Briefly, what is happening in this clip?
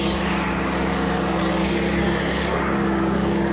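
Sanitaire SC679 upright vacuum cleaner running steadily while being pushed over carpet: a constant rush of air with a steady high motor whine.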